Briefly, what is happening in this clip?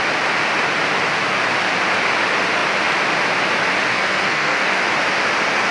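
Heavy monsoon rain pouring steadily onto trees and a lawn: a dense, even hiss that never lets up.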